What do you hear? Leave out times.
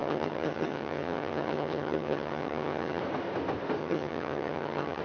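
Field recording of a JNR Class C62 steam-hauled train running steadily, its wheels and cars clattering along the track, played back from a 1971 vinyl LP.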